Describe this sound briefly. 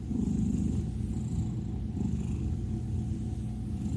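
A ginger American Ringtail cat purring softly and steadily while being stroked.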